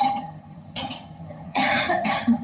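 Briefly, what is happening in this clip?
Metal cooking pots and utensils clinking and knocking while food is prepared.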